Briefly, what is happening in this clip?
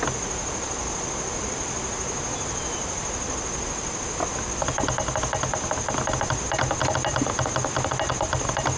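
Honeybees from the opened hive buzzing close to the microphone.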